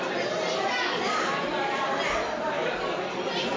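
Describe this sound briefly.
Audience chatter in a large hall: many overlapping voices, children's among them, talking and calling out at once.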